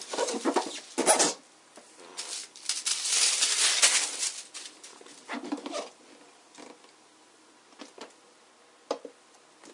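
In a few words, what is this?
cardboard box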